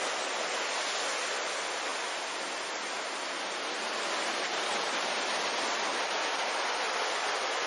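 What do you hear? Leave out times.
Sea surf breaking and washing over rocks.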